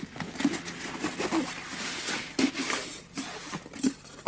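Handling noise from a nylon camouflage MOLLE pouch: fabric rustling, with several dull knocks and taps as a stove cookset is moved about and pulled out of it.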